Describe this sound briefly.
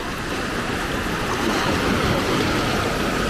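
Ocean surf.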